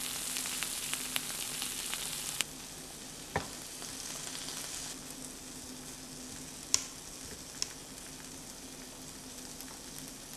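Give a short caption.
Beef and garlic cloves sizzling in a cast-iron grill pan, a steady hiss full of fine crackling.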